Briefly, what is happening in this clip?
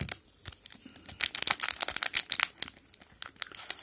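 Plastic-foil wrapper of an O-Pee-Chee hockey card pack crinkling and tearing in the hands as it is worked open and the cards are handled, in three bouts of crackling with short pauses between.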